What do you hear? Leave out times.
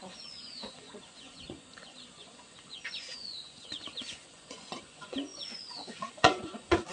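Chickens clucking.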